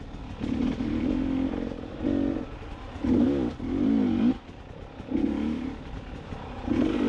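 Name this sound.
dirt bike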